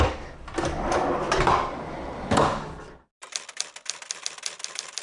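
Full-extension metal ball-bearing drawer slides under a fridge tray rolling out, with a few knocks. These are followed by a separate run of quick, even clicks, about six a second, lasting about two seconds and cutting off suddenly.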